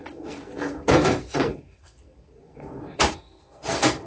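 Pool balls clacking together and rolling across the table after a shot, with a series of sharp knocks, about a second in, again half a second later, then near three seconds and at the end.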